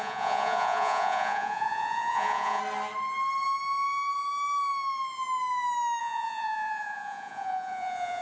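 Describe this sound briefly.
Fire engine siren wailing slowly up and down, with several air horn blasts over it.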